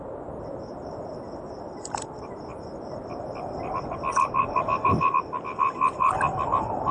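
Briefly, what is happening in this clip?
Frogs calling.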